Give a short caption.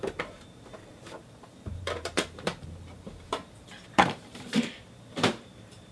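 Trading-card box packaging and a plastic card case being handled on a tabletop: a scatter of light clicks and knocks.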